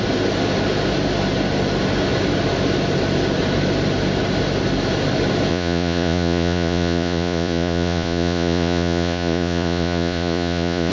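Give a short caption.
Single-engine propeller airplane's engine and propeller running steadily, heard inside the cockpit on approach to landing.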